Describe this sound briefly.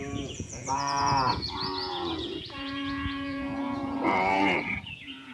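Farmyard animal sounds.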